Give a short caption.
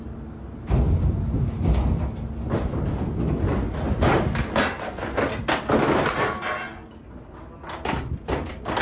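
Hydraulic scrap shear-baler lid closing down on a fork truck, the truck's steel frame crumpling under it in repeated bursts of bangs, cracks and creaks over a steady machine hum.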